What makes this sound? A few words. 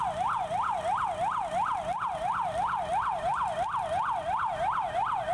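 siren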